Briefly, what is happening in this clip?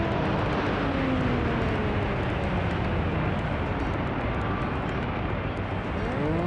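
Electric brushless motor and 8x7 propeller of an FPV race wing, heard from the onboard camera.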